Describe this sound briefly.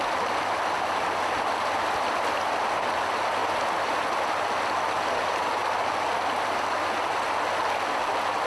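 Steady rush of river water running over a stony bed.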